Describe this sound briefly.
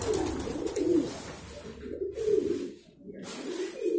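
Andijan pigeons cooing, several birds calling over one another in a near-continuous run of low, wavering coos with only brief pauses.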